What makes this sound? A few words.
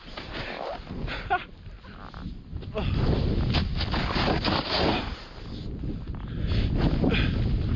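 wind and snowboard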